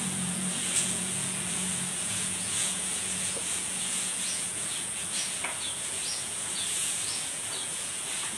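Barn ambience dominated by a steady high-pitched insect drone, with scattered short chirps and small clicks. A low hum is also present and fades out about three and a half seconds in.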